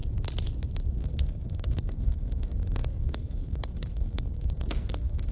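Wood fire in a fireplace crackling: irregular sharp pops and snaps a few times a second over a low steady rumble.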